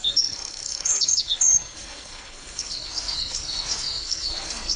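Small songbirds singing: a fast high trill and quick chirps, a short lull about two seconds in, then a run of repeated high dipping notes.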